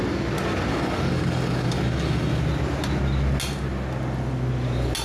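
A handful of sharp metallic taps and clinks, steel tool against a motorcycle cylinder head, spaced irregularly with the loudest two in the second half, over a steady low drone.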